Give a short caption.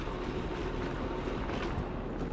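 Zero 10X electric scooter towing a trailer on a rough gravel road: steady tyre and wind noise with rattles and a few sharp knocks as it jolts over potholes.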